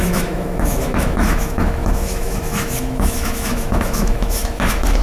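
Chalk writing on a blackboard: irregular taps and short scratches as the chalk strokes out letters.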